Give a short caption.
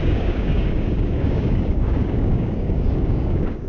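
Wind rushing over a camera microphone on a paraglider in flight.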